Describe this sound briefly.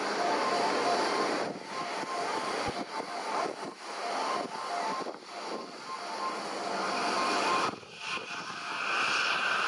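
An airliner's engines running loud and close.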